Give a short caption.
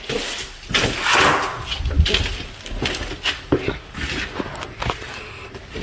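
Footsteps and knocks as a door is opened and someone walks out.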